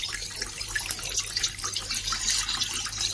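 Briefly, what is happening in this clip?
Water running and splashing steadily, with many small drips and drops ticking through it.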